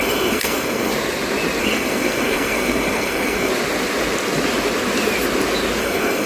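Shallow stream running steadily over stones, with one sharp click about half a second in.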